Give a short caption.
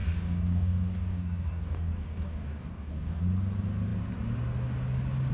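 A motor vehicle's engine running.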